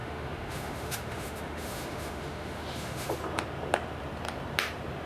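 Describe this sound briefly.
Small cardboard retail box handled and turned over in the hands: light rustling of the card.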